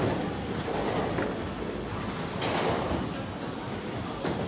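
Bowling alley din: bowling balls rumbling along the wooden lanes and ball returns, with pins crashing twice, about two and a half seconds in and near the end.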